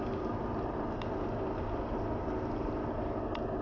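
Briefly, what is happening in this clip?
Boat's outboard motor running steadily at low speed, a low hum under wind rumble on the microphone.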